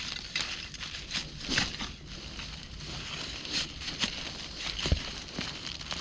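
Dry leaves and twigs crackling and rustling in uneven bursts as someone moves through forest undergrowth, with a few soft knocks.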